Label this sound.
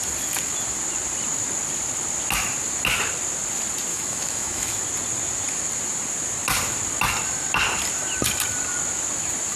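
chopping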